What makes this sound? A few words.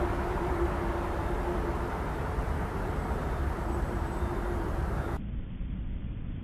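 background noise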